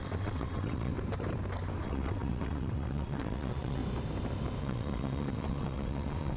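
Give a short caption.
Yamaha Super Ténéré's parallel-twin engine running steadily at highway speed through a Mivv Speed Edge slip-on exhaust, with wind rushing over the microphone.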